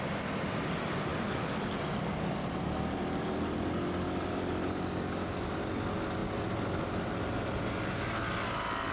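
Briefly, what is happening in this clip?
Riding a motorcycle through city traffic: its engine running under a steady rush of road and wind noise, with other cars and scooters passing close by.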